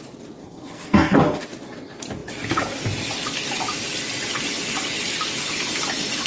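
A sharp knock about half a second in, then a kitchen tap turns on and runs steadily into the sink.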